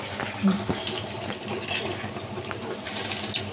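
Pua batter frying in hot oil in a metal kadhai: a steady sizzle with small crackles. A few light clicks come from a slotted metal spoon against the pan, the sharpest about a second in.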